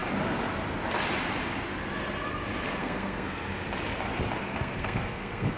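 Ice hockey skates scraping and carving on rink ice, with two sharp scraping hisses, about a second in and near the end, and a few light knocks.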